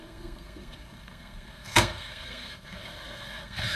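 LEGO Mindstorms robot's small electric motors running with a low, steady whir. A single sharp click comes about two seconds in.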